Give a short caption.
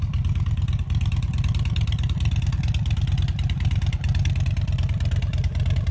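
2015 Harley-Davidson Dyna Street Bob's 103-cubic-inch V-twin running through a Vance & Hines aftermarket exhaust.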